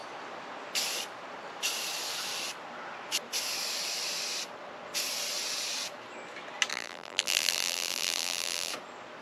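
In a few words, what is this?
spray paint can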